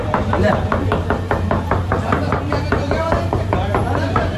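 Knife chopping rapidly and evenly on a cutting board, about five strokes a second, over a steady low hum.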